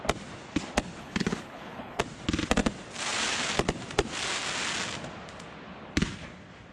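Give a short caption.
Aerial fireworks display: a steady run of sharp bangs from shells bursting overhead.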